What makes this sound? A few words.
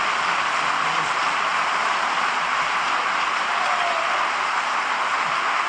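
applause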